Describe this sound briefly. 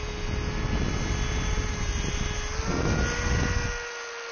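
Pipe polisher (an electric belt sander with spring-loaded arms that wrap the belt around the tube) running with its abrasive belt on a metal tube, sanding a welded joint smooth.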